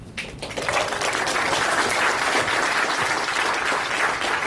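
Audience applause that builds over the first second, then keeps up as a steady clapping.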